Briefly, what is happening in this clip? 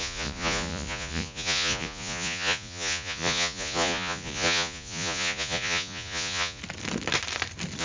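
Blocks of gym chalk being crushed, a continuous run of dense, crisp crunching and crumbling with no pauses.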